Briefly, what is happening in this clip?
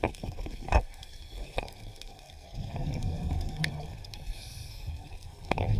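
Underwater sound in a diver's camera housing.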